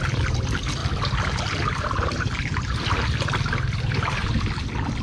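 Shallow water sloshing and trickling as a person wades through it over mud, with a steady scatter of small ticks and crackles.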